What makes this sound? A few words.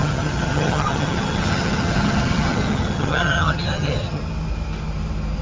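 bus engine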